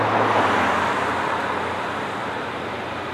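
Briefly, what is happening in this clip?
Fire engine driving away through street traffic.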